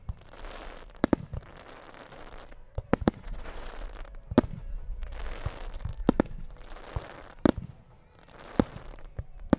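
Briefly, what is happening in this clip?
Japanese aerial firework shells bursting in a rapid star mine barrage.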